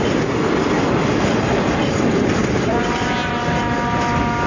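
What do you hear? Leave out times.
CSX freight train of boxcars rolling past.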